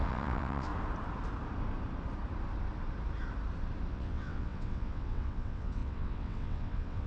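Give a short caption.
Road traffic on a city street: a steady low rumble of vehicles, with cars passing by.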